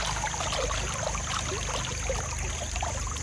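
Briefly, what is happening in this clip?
Shallow stream water flowing and trickling, with many small splashes.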